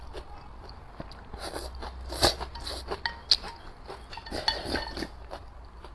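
Close-up eating sounds: wet chewing and slurps of rice porridge drunk from a bowl, with scattered small mouth clicks. Two sharp ticks about two and three seconds in.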